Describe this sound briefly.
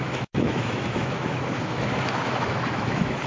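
Wind buffeting the microphone by a river, with water noise and a steady low hum from passing inland cargo barges.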